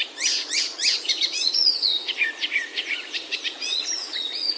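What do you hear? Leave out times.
Small songbirds singing: repeated loud bursts of rapid high trills and chirps, several birds overlapping.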